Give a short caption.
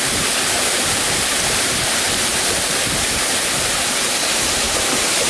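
Steady rush of a waterfall and of stream water running over rocks.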